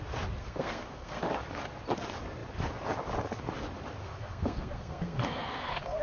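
Irregular footsteps on dry dirt and gravel, with a short hiss near the end.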